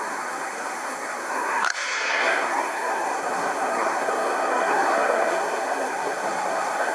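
A single sharp air rifle shot about one and a half seconds in, over a steady noisy background hum.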